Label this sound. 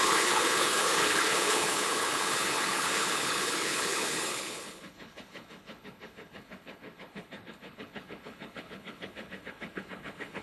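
steam locomotive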